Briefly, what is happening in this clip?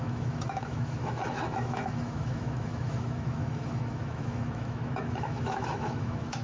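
Penne in creamy Alfredo sauce being tossed and stirred in a hot nonstick frying pan.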